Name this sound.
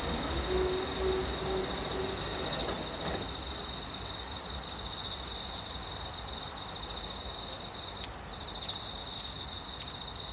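level crossing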